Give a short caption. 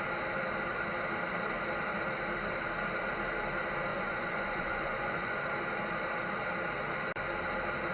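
Electric dryer running steadily: a constant whoosh of rushing air with a steady motor hum and whine running through it, unchanging in level.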